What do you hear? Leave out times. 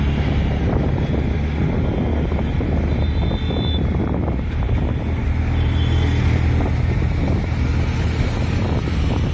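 Road traffic heard while riding along on a two-wheeler: a steady low engine hum that drifts a little in pitch, with continuous wind and tyre noise.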